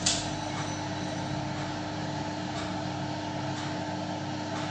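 Steady background hum with one low steady tone, a short click just after the start, and a few faint strokes of a marker on the whiteboard.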